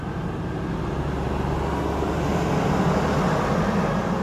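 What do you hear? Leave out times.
Street traffic.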